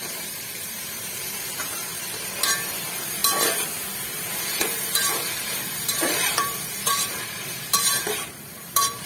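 Vegetables sizzling in a metal pot as chopped tomatoes are stirred in, with a slotted steel spatula scraping and knocking against the pot. From about two and a half seconds in, the scrapes come roughly once a second.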